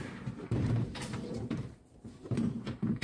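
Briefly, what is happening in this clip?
Hollow plastic storage bin being handled and shifted on a store shelf: rustling and scraping.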